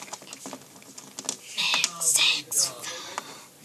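Light clicks and ticks of a small metal charm and charm bracelet being handled at the wrist, followed about halfway through by a child's soft, whispery voice.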